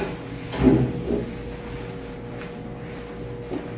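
A few knocks and rustling handling sounds, the loudest about a second in and a faint one near the end, over a steady hum.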